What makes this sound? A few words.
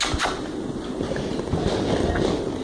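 knock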